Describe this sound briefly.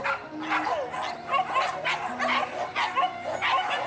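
A pack of leashed boar-hunting dogs barking and yelping together, many short overlapping barks in quick succession.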